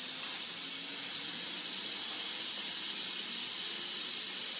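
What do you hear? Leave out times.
Air-powered power carver handpiece running as it engraves a wooden knife handle: a steady hiss with a thin high whine.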